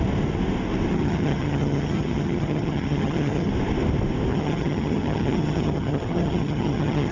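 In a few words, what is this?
jet aircraft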